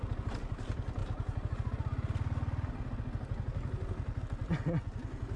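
Motorcycle engine running at low revs with a steady, fast, even pulsing, the bike riding slowly over a rough stone track.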